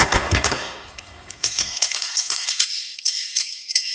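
Benchmade Bugout folding knife flicked open and shut over and over as a fidget, its lock snapping each time: a quick, uneven run of sharp clicks starting a little over a second in.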